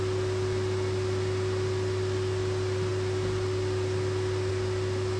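Hoover A-Cubed canister vacuum cleaner running steadily: an even motor hum with one steady tone over a soft hiss of airflow.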